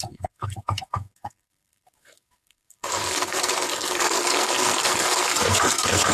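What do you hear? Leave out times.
Silicone spatula stirring thick, creamy chicken gravy in a nonstick pan, making short wet squelching strokes.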